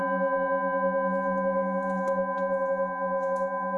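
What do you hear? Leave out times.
Metal singing bowls ringing on after being struck, several steady overlapping tones with a slow wavering pulse in the low hum, slowly fading.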